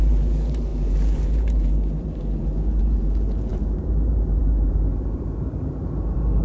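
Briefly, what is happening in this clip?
A deep, steady rumble runs throughout.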